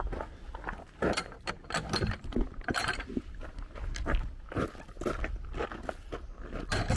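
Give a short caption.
Footsteps crunching on a gravel path.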